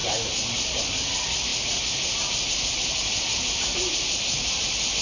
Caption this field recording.
A group of old people talking frog, A lot of people doing aerobics in the mountains, Bird calls, Cicadas cry, Zoom H2n MS+XY